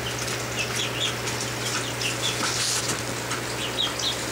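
Low, steady hum of an aquarium's hang-on-back filter, with faint short high chirps and ticks scattered throughout.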